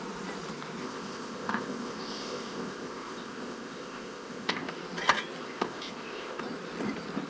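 Honeybees buzzing over an open hive in a steady, dense hum. A few sharp clicks come about four and a half to five and a half seconds in.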